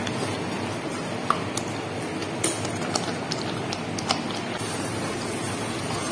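Thick shrimp-paste sauce stirred in a pot with a wooden spatula: wet squishing over a steady hiss, with a few light clicks of the spatula against the pot near the middle.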